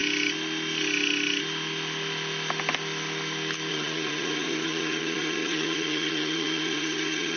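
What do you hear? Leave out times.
Clarke Woodworker combination belt and disc sander running steadily, with wood being ground against the sanding belt in two spells.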